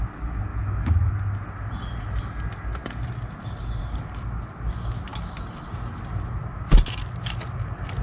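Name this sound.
outdoor ambience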